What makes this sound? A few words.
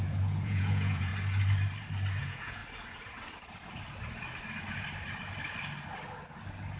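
engine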